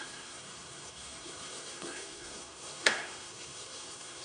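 A whiteboard duster wiping across a whiteboard, a steady rubbing scrape. A single sharp knock about three seconds in is the loudest sound.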